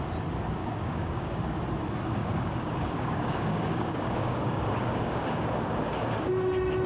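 Kurobe Gorge Railway train running along its track, a steady rumble of wheels and carriage heard from an open-sided car. Near the end a steady pitched tone sounds for about a second.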